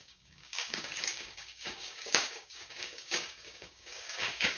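Plastic mailer bag crinkling and rustling as it is handled and pulled open, irregular, with a few louder crackles.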